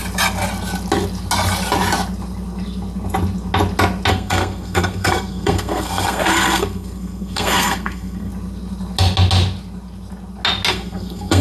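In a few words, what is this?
pouring water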